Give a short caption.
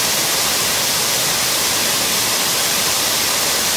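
Water pouring over a low river weir into the pool below: a steady, unbroken rush with plenty of hiss.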